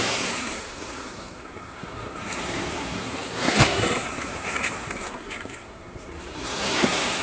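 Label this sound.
sea waves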